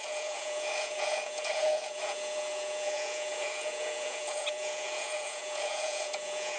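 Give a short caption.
1970s Coronet woodworking lathe running with a steady whine while a turning tool cuts a spinning ash blank. The cutting scrapes and hisses continuously, swelling and easing with each pass of the tool.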